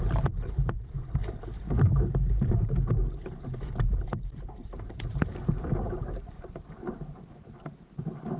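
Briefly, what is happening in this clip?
Water splashing and repeated knocks against a plastic kayak hull as a small hooked shark is worked alongside and landed, over a steady low rumble of wind on the microphone.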